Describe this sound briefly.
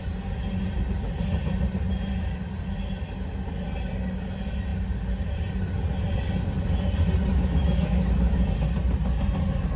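Coal hopper cars of a freight train rolling past with repeated wheel clacks over the rail joints.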